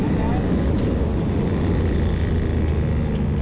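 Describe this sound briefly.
Turbocharged 4.6-litre two-valve V8 of a Ford Mustang Bullitt, heard from inside the cabin on a quarter-mile pass.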